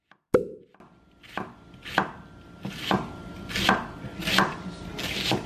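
Knife chopping an onion on a wooden cutting board: about seven separate, slow, uneven strikes, the first coming about half a second in.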